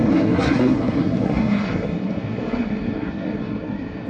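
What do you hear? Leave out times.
Fighter jet's engine noise as it passes overhead and climbs away.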